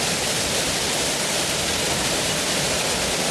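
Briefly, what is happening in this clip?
Heavy rain pouring down in a dense, steady hiss of a torrential downpour.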